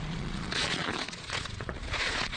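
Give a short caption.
Bubble wrap crinkling and crackling in irregular bursts as hands handle it and peel packing tape off.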